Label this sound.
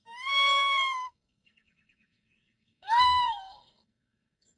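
raccoon dog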